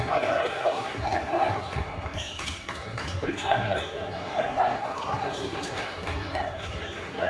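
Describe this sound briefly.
Basketball bouncing on a hardwood gym floor as it is dribbled.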